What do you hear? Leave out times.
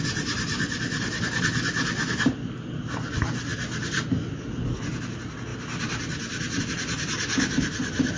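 Graphite pencil shading on paper.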